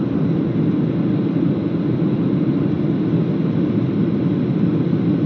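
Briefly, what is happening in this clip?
Steady cabin noise of a Ryanair Boeing 737 jet airliner in flight, heard from a window seat over the wing: the even drone of the engines and rushing air, unchanging throughout.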